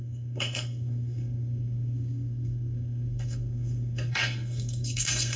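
Protective plastic film being peeled off clear acrylic keychain blanks and the small discs handled: a single click about half a second in, then a cluster of sharp clicks and crinkles in the last second and a half, over a steady low hum.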